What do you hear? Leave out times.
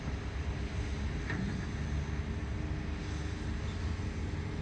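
Heavy earthmoving machine's diesel engine running steadily under work, with a few sharp knocks spread through.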